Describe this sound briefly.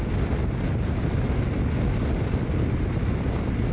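Steady rush of wind over the microphone of a moving rider's camera, mixed with tyre and road noise.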